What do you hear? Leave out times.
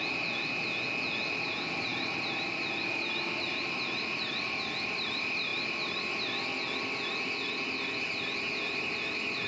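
Stretch film rewinding machine running: a steady mechanical hum with a high whine.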